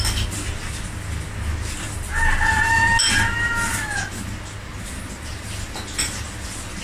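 A rooster crowing once, a single call of about two seconds that holds its pitch and then drops at the end. A single sharp click sounds near the middle of the crow.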